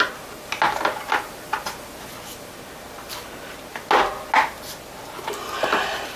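Kool-Stop tire jack clicking and knocking against a bicycle rim as the bead of a tubeless mountain bike tire is levered over the rim edge a little at a time, with rubber rubbing between. Two sharp knocks about halfway through are the loudest.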